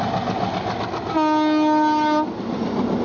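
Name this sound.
diesel locomotive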